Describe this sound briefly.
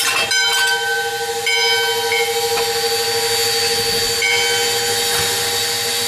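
Steam locomotive No. 40, a 2-6-2, standing with steam hissing steadily.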